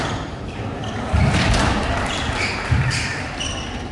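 Squash rally on a court: the ball struck by rackets and hitting the walls in sharp knocks, heavy footfalls thudding on the wooden floor, and rubber-soled court shoes squeaking briefly.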